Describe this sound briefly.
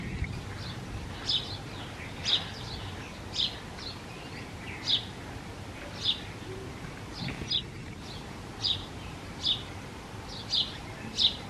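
House sparrows chirping.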